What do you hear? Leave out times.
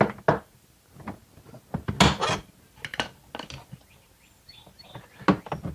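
Short, scattered clicks and knocks.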